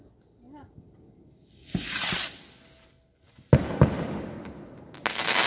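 Consumer firework going off: a rising hiss about one and a half seconds in, two sharp bangs about three and a half seconds in, then a loud crackling hiss near the end.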